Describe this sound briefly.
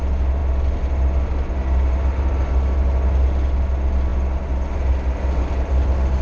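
Mercedes-Benz MB Trac 800 tractor driving along a road, heard from inside the cab: its four-cylinder diesel engine gives a steady low drone under the noise of the cab and drivetrain.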